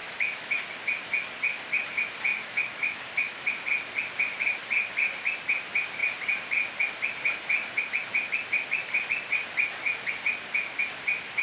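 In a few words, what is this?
frog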